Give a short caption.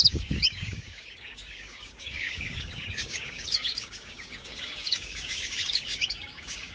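A mixed aviary of small finches and parakeets chirping and calling, many short overlapping chirps all the way through.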